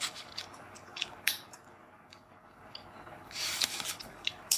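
Plastic blister pack of a nail polish bottle handled and turned in the hands: scattered light plastic clicks and crinkles, with a short rustle about three and a half seconds in.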